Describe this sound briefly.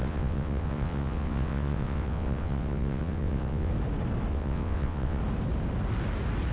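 Steady wind buffeting the microphone of a motorcycle riding at highway speed, a constant low rumble with a rushing hiss above it.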